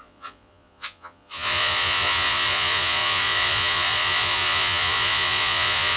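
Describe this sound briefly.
A few sharp clicks.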